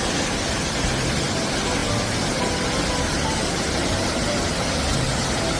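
Steady rushing hiss of a narrow waterfall pouring down a rock cleft, even and unbroken.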